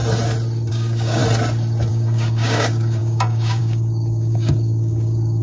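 A shovel scraping and lightly knocking as spilled corn silage is scooped off packed dirt and dumped into a plastic tub, a few faint scrapes and clicks over a steady low hum.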